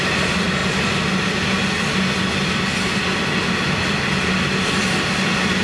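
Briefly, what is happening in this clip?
Iron ore wagons of a very long freight train rolling past at close range: a steady rumble of wheels on rail with a constant high ringing whine over it.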